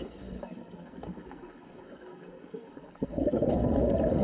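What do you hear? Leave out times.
Scuba diver breathing through an open-circuit regulator underwater. Each breath is a short hiss on the inhale.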